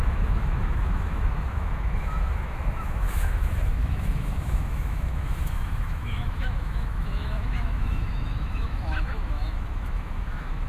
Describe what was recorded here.
Riverside Park, The distant sound of aircraft taking off, Holiday, Sunny mild weather, Please turn up the volume, Binaural recordings, Zoom H4n+ Soundman OKM II